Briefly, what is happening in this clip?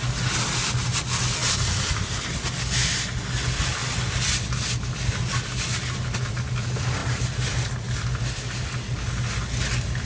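Used gear oil dripping and trickling from the truck's rear differential into a drain pan, a soft irregular pattering and crackle over a steady low hum.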